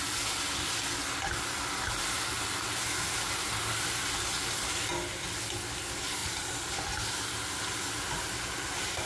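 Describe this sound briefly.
Chopped onions sizzling in a stainless steel pot, stirred with a spatula that clicks and scrapes against the metal.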